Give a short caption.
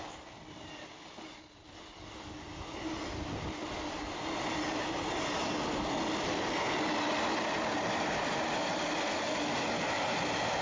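Intermodal container freight wagons rushing past at speed: loud, continuous wheel-on-rail running noise with clatter from the bogies.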